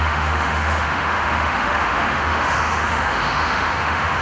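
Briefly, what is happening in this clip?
Steady road traffic noise from a nearby road.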